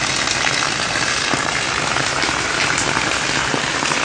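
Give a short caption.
Steady rain falling on dirt and gravel at night, a continuous hiss full of small drop ticks, with water splashing into a puddle.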